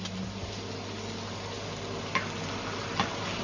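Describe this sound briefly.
Thin slices of meat sizzling steadily in oil in a nonstick frying pan. A few brief sharp clicks come through as the slices are turned over with tongs.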